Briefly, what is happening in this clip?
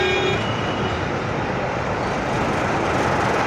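Ride noise inside an Ashok Leyland Stag minibus moving slowly in traffic: the bus's diesel engine running and road noise.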